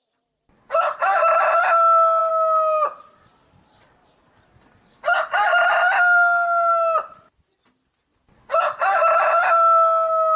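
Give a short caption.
Rooster crowing again and again.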